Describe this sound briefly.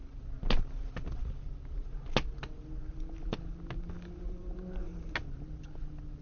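A hiker's steps and sharp taps on stone paving and rock.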